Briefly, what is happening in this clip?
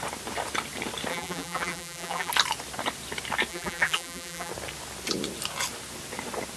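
Close-miked chewing of fried food, fries and breaded plant-based fish fillet: soft, irregular crunches and small wet mouth clicks.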